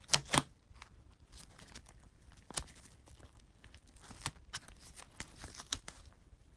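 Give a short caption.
Blue painter's tape being handled on a guitar pickup: faint, scattered crackles and tearing rustles as the sticky tape is pressed on, peeled off and crinkled, coming in several clusters.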